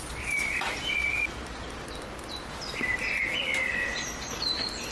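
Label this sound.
animal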